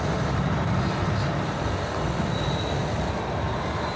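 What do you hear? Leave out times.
Radio-controlled hydraulic excavator working.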